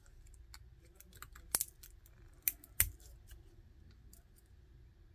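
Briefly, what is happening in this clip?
Scattered small metal clicks and snips from a hand tool working the steel connection strip and wire off a two-cell battery pack. Most are faint.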